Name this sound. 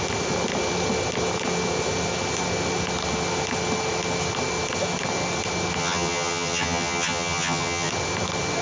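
computer mouse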